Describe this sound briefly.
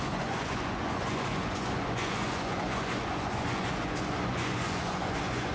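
Light-rail train running into an underground station.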